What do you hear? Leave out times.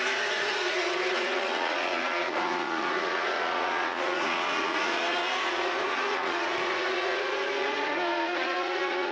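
Several World Superbike racing motorcycles at full throttle, their engines overlapping.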